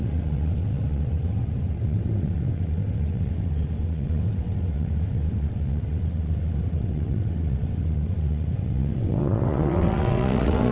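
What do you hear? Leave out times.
Supercharged 5.0 Coyote V8 of a 2019 Ford F150 idling with a steady low rumble.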